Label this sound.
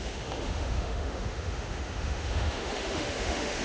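ocean waves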